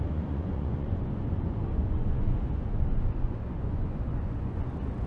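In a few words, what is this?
city traffic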